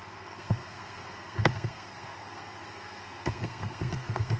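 Clicks of a computer mouse and keyboard: a few single clicks, then a quick run of small taps about three and a half seconds in, over a faint steady hiss.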